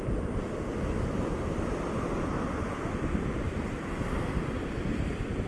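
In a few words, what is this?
ocean surf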